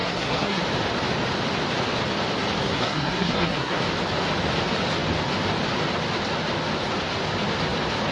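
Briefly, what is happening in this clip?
Heavy rain falling steadily on a flooded concrete yard and its puddles: an even, unbroken hiss.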